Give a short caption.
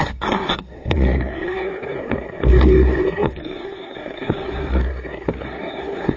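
Muffled underwater sound picked up through a camera's waterproof housing as it hangs on a line in lake water.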